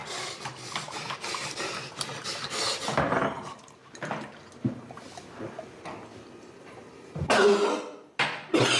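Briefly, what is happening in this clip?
A man retching and gagging, with coughs and heaving breaths, in irregular bursts with pauses between them.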